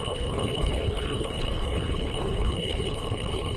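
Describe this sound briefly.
Bicycle riding noise picked up by a handlebar-mounted GoPro.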